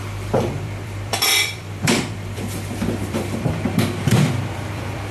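Kitchen dishes and utensils being handled: several separate clinks and knocks, the loudest about one, one and a half and four seconds in, over a steady low hum.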